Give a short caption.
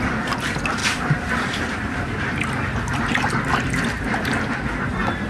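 Shallow water sloshing and dripping in a plastic basin as a hand stirs it, with a few small splashes or clicks scattered through.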